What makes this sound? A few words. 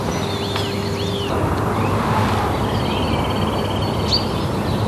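birds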